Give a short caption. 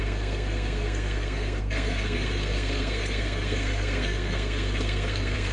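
Small stream of water spilling from a model mill's sluice over a turning waterwheel and splashing into the pond below, a steady splashing.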